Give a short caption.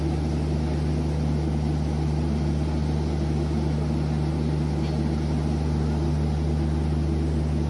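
Diesel engine of a standing passenger train running at a steady idle: a deep, even hum that keeps the same pitch.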